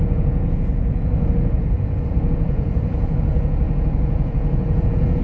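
Heavy truck's diesel engine running steadily, a low drone heard from inside the cab.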